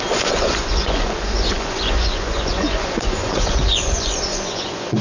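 A wooden hive cover knocking twice against the wooden hive box as it is set down near the end, after a single sharp click midway. Small birds chirp in the background, with a low rumble of wind on the microphone.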